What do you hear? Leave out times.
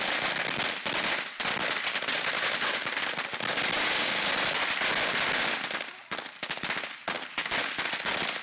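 Fireworks going off on the ground in a dense, unbroken stream of rapid cracks and pops.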